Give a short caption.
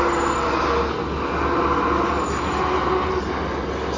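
Empty multi-axle box-girder carrier driving past, its engine running steadily as its many large tyres roll over the gravel road.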